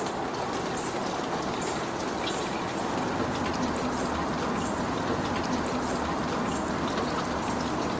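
Steady, rain-like patter and hiss of wet snow falling, with scattered small ticks of drops landing.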